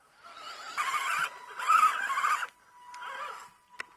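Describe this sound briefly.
Electric motor and gearbox of a 1/10-scale RC crawler truck whining in bursts as it climbs over rock, the pitch wavering with the throttle and a rough scraping under it.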